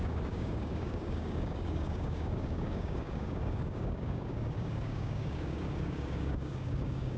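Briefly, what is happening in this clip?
Motorcycle engine running steadily under way, with wind buffeting the microphone.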